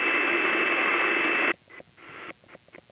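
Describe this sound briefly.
AM radio receiver hissing with static and a steady high whistle.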